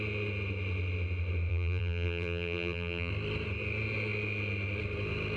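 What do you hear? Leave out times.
Single-cylinder four-stroke engine of a YCF 125cc pit bike, heard onboard at track pace: its pitch climbs under throttle and drops at each gear change and on braking, over and over.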